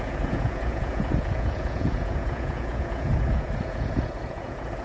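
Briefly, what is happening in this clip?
Cummins 400 diesel of a 1978 Autocar dump truck idling steadily while its air system builds pressure to release the brakes.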